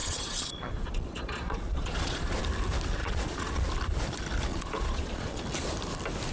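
A fishing reel being cranked to wind in line on a hooked fish, its gears ticking and clicking irregularly, with wind rumbling on the microphone. A loud hiss fills the first moment.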